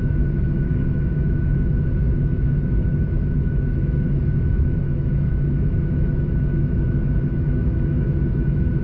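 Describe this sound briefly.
Cabin noise of a Boeing 737-800 taxiing, heard from a seat over the wing: a steady low rumble from its CFM56-7B engines at low thrust, with a thin steady whine.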